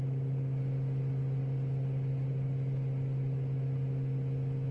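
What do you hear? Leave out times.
Steady drone of a turboprop airliner's engines and propellers heard from inside the cabin: a loud, unchanging low hum with fainter steady tones above it over a rushing background.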